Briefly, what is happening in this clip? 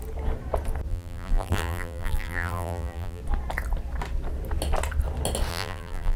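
Close-miked eating: repeated bites and wet chewing of chicken in thick curry gravy and soft luchi, with irregular mouth smacks, clicks and occasional crunches.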